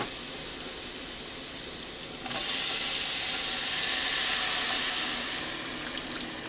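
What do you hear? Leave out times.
Food sizzling in a hot frying pan: minced garlic frying in oil.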